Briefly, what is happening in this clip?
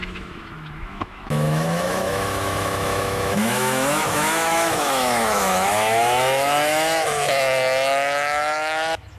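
Rally cars at full throttle, the first a Honda Civic, their engines revving hard and dropping through gear changes as they come past one after another. The sound breaks off abruptly between cars.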